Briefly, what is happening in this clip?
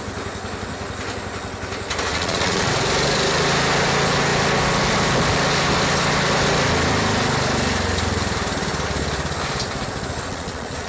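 The 12 HP engine of a homemade bandsaw mill runs steadily.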